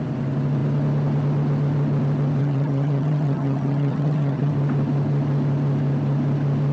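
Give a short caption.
Steady low hum of ship machinery, with one strong deep tone.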